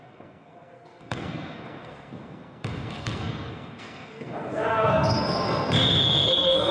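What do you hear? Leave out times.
A basketball bouncing a few times on a hardwood gym floor, each bounce ringing in the big hall.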